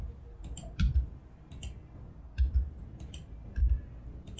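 Computer mouse and keyboard clicks while extruding path points in Blender: short click pairs, about four of them roughly a second apart.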